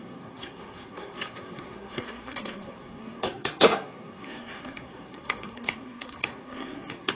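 Scattered clicks and crinkles of scissors and a plastic food package being handled on a tabletop, with a few sharper clacks about three and a half seconds in as the scissors are set down.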